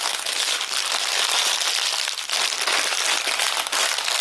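Small plastic zip bags of round resin diamond-painting drills crinkling as they are handled and laid out: a dense, continuous run of fine crackles.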